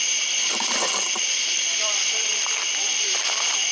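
A steady, high-pitched chorus of night insects, with a faint murmur of voices under it and a few soft clicks about a second in.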